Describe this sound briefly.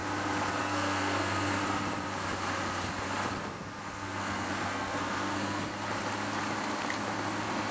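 Diesel engines of a crawler bulldozer and tracked excavators running as they work, the engine note shifting a little in pitch now and then, under blustery wind buffeting and crackling on the microphone.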